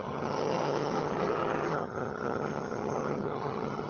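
GrillBlazer Grill Gun propane torch burning: a steady rush of flame, louder from about half a second to one and a half seconds in, then lower, dying away near the end.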